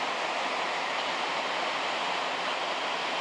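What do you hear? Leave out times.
Small waterfall cascading over stepped rock ledges: a steady, even rush of falling water.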